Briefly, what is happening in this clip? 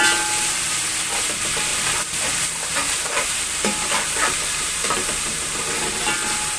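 A slotted metal spatula stirring and scraping a tomato-onion masala with spices in a metal pot, with repeated clinks of metal on metal, over a steady sizzle of frying in oil.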